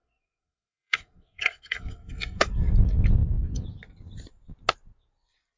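A scatter of sharp clicks and ticks, with a low rumble that swells and fades in the middle.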